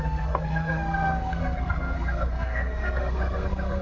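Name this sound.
siren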